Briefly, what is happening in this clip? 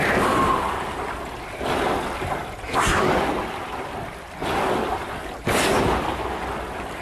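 Water-tank rowing machines whooshing as the paddles churn the water on each drive.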